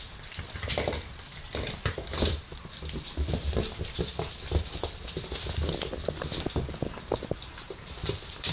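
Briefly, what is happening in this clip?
Two puppies play-wrestling on a fleece blanket: faint scuffling and rustling of paws and bodies, with many small clicks and a few louder rustles.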